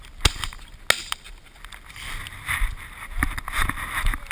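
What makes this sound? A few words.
shotgun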